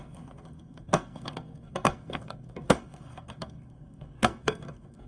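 Swiss Army knife can-opener blade levering its way around the rim of a tin can, each stroke cutting into the lid with a sharp metallic click, about one a second at an uneven pace.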